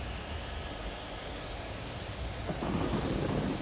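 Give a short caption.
Steady rain with rumbling thunder, likely a rainstorm ambience laid under the closing titles.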